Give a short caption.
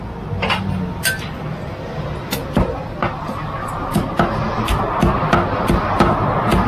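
Cleaver chopping grilled chicken on a thick wooden chopping block.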